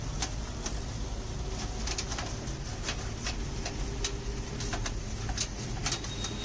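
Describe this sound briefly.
Clicks and rattling of a desktop PC case being handled and tipped.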